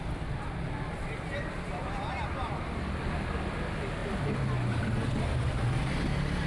Zhonghua Rd., Pingtung City - Walking through the market
Walking in the traditional market